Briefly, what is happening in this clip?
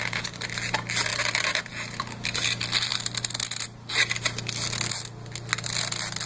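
A metal wire being pushed and worked into a foam model-airplane wing: irregular scraping and scratching of the foam against the wire, with small clicks from handling, over a steady low hum.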